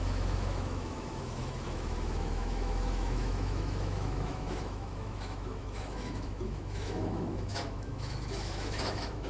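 A large container truck's diesel engine running with a steady low rumble, heavier over the first half. From about four and a half seconds in, scattered short knocks and clicks come over it.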